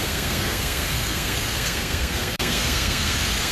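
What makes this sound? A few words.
rain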